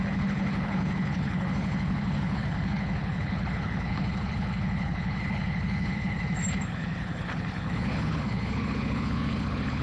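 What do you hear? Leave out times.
Harley-Davidson V-twin motorcycle engine idling steadily just after a cold start in below-freezing air, warming up.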